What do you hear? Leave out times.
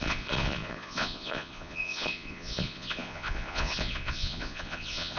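Small birds chirping, with scattered sharp clicks and knocks.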